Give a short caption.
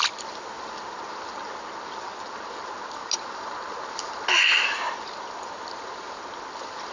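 Water being sucked up through a LifeStraw filter straw from a creek, over a steady hiss.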